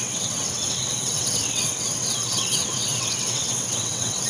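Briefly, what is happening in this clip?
Forest ambience: a steady, high-pitched insect drone with many short, falling bird chirps over it, and two louder chirps late on.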